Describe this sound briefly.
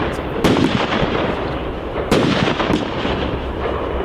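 'Willow Tree' aerial fireworks firing shot after shot.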